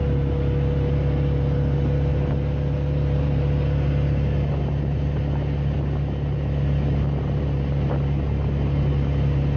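Engine and road noise of a moving vehicle heard from on board: a steady low drone with a faint hum above it.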